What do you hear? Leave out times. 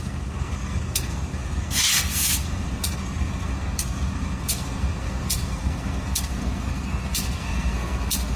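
Diesel-electric freight locomotives passing close at low speed.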